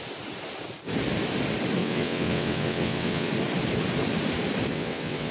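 Steady rush of river water tumbling over a small waterfall. It dips briefly about a second in, then carries on louder.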